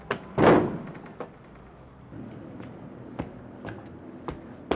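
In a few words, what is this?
door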